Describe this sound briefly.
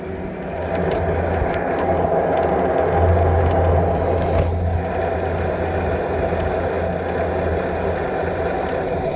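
Steady rumble and hum of a cable car cabin riding along its haul cable, mixed with wind noise.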